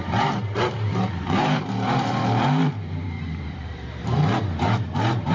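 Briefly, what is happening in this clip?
Monster truck engine revving hard during a freestyle run, its pitch climbing and falling again and again as the throttle is worked, with brief drops when it lets off.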